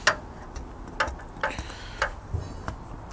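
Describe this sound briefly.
Short hissing bursts of an aerosol lubricant can spraying into an outboard's rubber fuel hose, with handling clicks and knocks.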